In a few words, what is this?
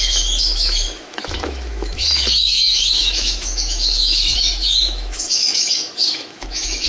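lovebird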